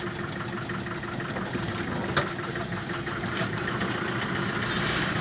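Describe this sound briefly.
Vehicle running slowly through a toll lane, its steady engine hum and road noise heard from inside.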